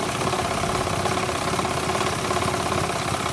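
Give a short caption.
Sewing machine running steadily while stitching the layered paper and fabric of a songkok cap.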